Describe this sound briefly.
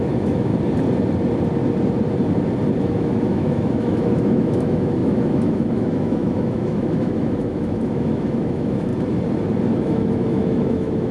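Steady cabin noise inside an airliner: the rush and drone of the jet engines and airflow.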